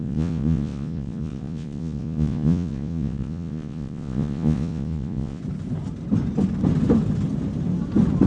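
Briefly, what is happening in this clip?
Interior of a moving tram: a steady low rumble of the car running on its rails.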